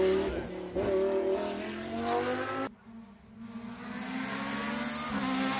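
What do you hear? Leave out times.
Hillclimb race car engine at full throttle, rising in pitch through the gears with brief breaks between shifts.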